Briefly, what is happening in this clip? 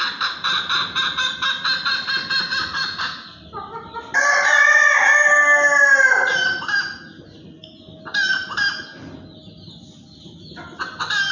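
Domestic chickens calling.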